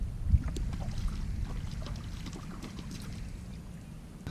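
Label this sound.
wind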